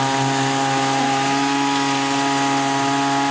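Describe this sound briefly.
Leaf blower running steadily at full speed, driving air into a homemade plywood hovercraft's plastic skirt.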